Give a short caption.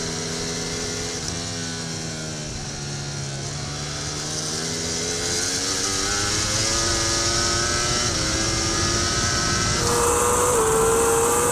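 Onboard sound of racing superbikes' inline-four engines at speed, with wind rush. The Yamaha's engine note rises and falls through the corners.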